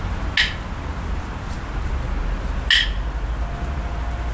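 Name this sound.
clicks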